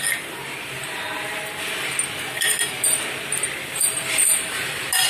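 A few faint, scattered clinks and taps of a ladle against the pot as chicken pieces are laid onto the rice.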